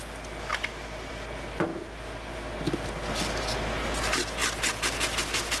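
Hand scrubbing a wet, foam-covered aluminium iPad mini back cover in a stainless steel sink. There are a few scattered knocks and rubs at first, then a quick run of sharp scrubbing strokes from about four seconds in, over a steady low hum.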